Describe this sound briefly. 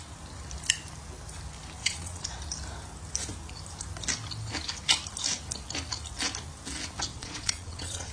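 Close-miked chewing and biting of soft braised eggplant, chicken and blistered green peppers, with many irregular sharp, wet mouth clicks throughout.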